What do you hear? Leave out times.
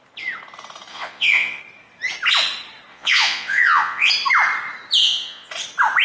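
Superb lyrebird singing: a run of loud whistled notes, each sweeping down in pitch.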